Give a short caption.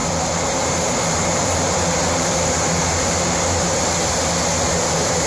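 Airbus A400M's four turboprop engines running as it taxis: a steady propeller drone with a held whine.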